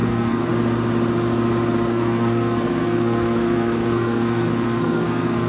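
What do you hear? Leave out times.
Steady hum of a hydraulic metal baler line running, with several fixed tones held throughout.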